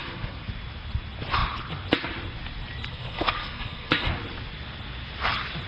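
Four swishes through the air, each ending about half a second later in a sharp crack, coming about every two seconds.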